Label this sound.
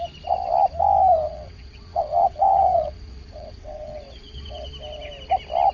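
dove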